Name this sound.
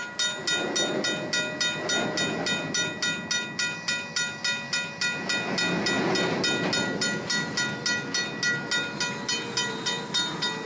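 crossing bell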